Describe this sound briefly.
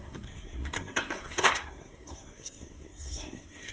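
Magazine pages being turned by hand: faint paper rustles.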